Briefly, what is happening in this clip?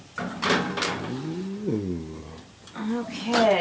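A person's wordless voice, drawn-out hums or exclamations that rise and fall in pitch.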